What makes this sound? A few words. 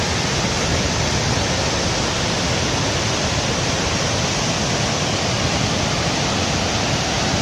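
stream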